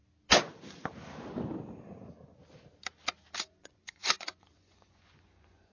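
A single rifle shot from a Savage 10FP bolt-action in .223 Remington, about half a second in, with its echo dying away over the next two seconds. It is followed by a quick run of sharp metallic clicks as the bolt is worked to eject the spent case and chamber the next round.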